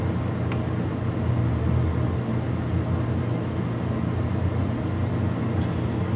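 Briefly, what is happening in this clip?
Steady low mechanical hum, like a motor or fan running.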